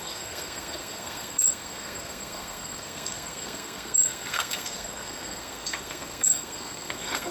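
Ruby-throated hummingbird fledgling giving short, high chip calls, three in all about two and a half seconds apart, over a faint steady insect drone. These are the calls of a grounded fledgling waiting for its mother.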